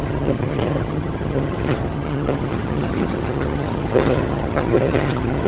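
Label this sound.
jet ski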